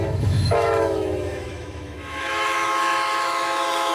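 Train horns blowing in a run of blasts: a short one ending just after the start, a second about a second in that sags slightly in pitch, and a long steady blast in a different chord from about two seconds in. A low locomotive rumble sits under the first second.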